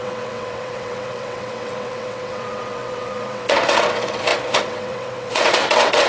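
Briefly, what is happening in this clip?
HP LaserJet printer running a print job: a click.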